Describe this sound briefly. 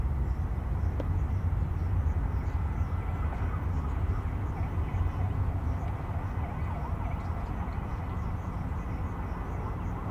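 Steady low rumble of distant highway traffic, with faint high insect chirps repeating over it.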